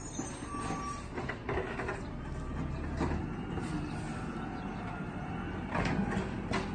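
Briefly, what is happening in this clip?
CNG automated side-loader garbage truck driving past.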